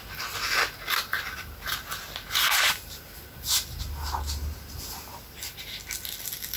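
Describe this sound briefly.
Scissors snipping through paper, in several runs of quick short cuts with pauses between.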